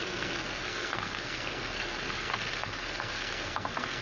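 Ribeye steaks sizzling in foaming butter in a frying pan, a steady hiss with scattered pops and crackles of spattering fat, several of them close together near the end as the butter is spooned over the meat.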